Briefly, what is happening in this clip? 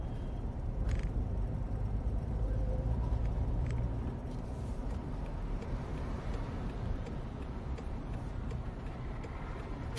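Engine and road noise of a moving road vehicle, heard from inside.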